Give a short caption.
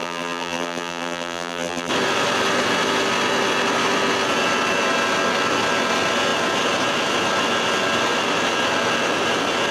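1992 Johnson 60 hp two-stroke outboard, fitted with 70 hp carburetors, running steadily at full throttle with the boat on plane during a speed run.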